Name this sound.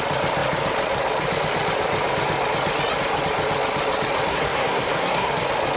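tractor engine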